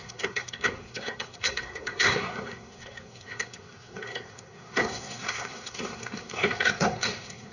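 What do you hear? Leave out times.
Scattered metallic clicks and knocks from a rusty rear brake caliper being shifted by hand against its bracket while the bottom bolt is lined up and started into its thread, with a few sharper knocks among them.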